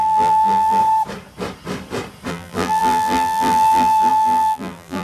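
Steam locomotive dressed as Thomas the Tank Engine blowing two long, steady whistle blasts, the second longer than the first, over a fast, even chuffing as it runs with its train.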